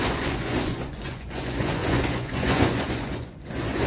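Packaging rustling and crinkling as things are handled, coming and going unevenly, with a brief lull about three and a half seconds in.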